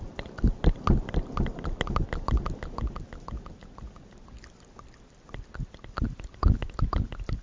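Wet ASMR mouth sounds made right against a small microphone held at the lips: rapid moist clicks and smacks. They come in two busy stretches with a sparser spell in the middle.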